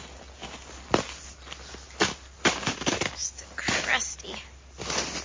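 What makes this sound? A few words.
footsteps in snow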